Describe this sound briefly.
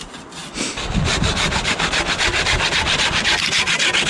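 Hand saw cutting through the trunk of a small live conifer being felled as a Christmas tree.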